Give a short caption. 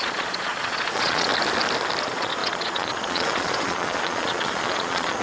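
Steady rushing wind and road noise from a vehicle on the move, with dense fine crackling throughout.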